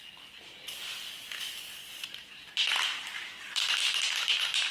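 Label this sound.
spray can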